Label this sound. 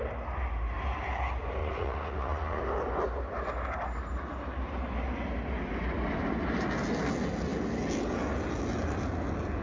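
jet aircraft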